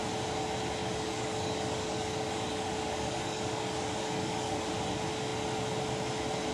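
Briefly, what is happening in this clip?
Rowenta vacuum cleaner running steadily with a constant motor hum and rush of air.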